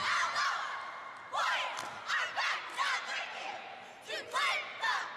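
Cheerleading squad shouting a cheer in unison: a quick series of short, high-pitched group shouts, several a second, with pauses between phrases.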